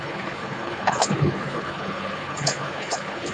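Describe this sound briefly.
Computer mouse button clicking.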